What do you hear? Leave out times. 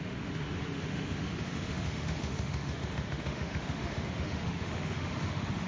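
A procession of classic motorcycles and Vespa scooters riding slowly past over cobblestones, many engines running together at low speed.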